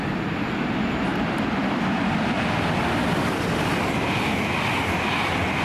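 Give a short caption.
Train running past on the track: a steady loud rumble.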